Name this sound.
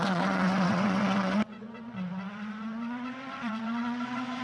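rally car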